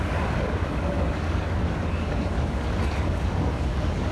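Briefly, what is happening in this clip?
Steady low rumble of road traffic, mixed with wind on the microphone.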